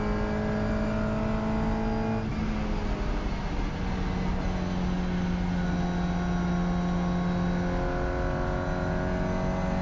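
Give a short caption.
Race car engine heard from inside the cabin at speed.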